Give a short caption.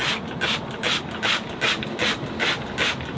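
Hand-held trigger spray bottle spritzing meat on a smoker grate.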